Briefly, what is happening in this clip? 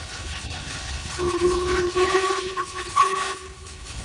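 Steam locomotive 46233 'Duchess of Sutherland', an LMS Princess Coronation class four-cylinder Pacific, approaches with its exhaust beats growing louder.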